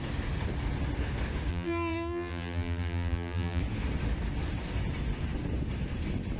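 Loaded oil tank wagons of a freight train rolling past close by, a steady heavy rumble of wheels on rail. A train horn sounds one short blast about two seconds in.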